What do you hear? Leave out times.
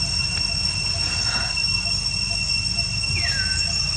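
Steady, high-pitched drone of insects in tropical forest, unbroken throughout.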